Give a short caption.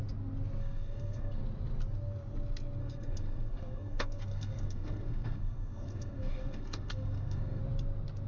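Ponsse Scorpion King harvester running steadily while its H7 harvester head fells and processes a tree: a constant engine hum under a steady hydraulic whine, with scattered clicks and knocks.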